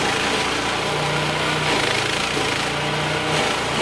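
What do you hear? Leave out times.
Stump grinder's gasoline engine running hard as its cutter wheel grinds into a tree stump.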